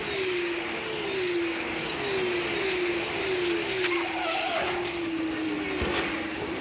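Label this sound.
race car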